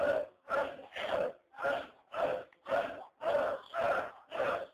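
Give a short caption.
A crowd of men chanting in unison, one short repeated devotional phrase after another in a fast, steady rhythm with a brief break between each chant.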